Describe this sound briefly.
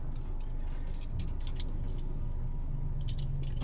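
Car engine running steadily.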